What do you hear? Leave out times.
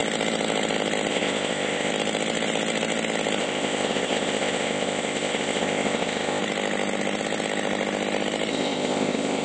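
Oleo-Mac 925 two-stroke chainsaw with its throttle blipped about a dozen times, revving up and falling back in quickening repeats.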